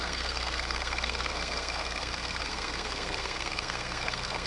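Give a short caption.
Steady hiss with a low electrical hum: the background noise of an old home recording, with no distinct sound event.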